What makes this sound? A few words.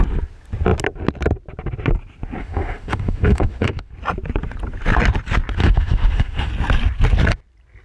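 camera handling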